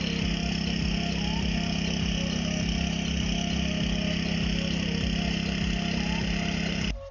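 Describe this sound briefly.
Small petrol engine driving a portable pesticide spray pump, running steadily.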